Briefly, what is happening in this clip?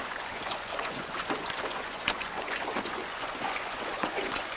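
Choppy, wind-driven water lapping and splashing: a steady hiss broken by many small, irregular splashes.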